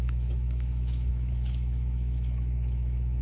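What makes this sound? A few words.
boat engine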